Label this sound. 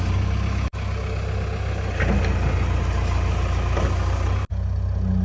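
diesel engine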